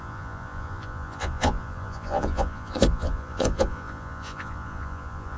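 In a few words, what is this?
car interior trim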